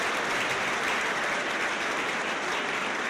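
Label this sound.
audience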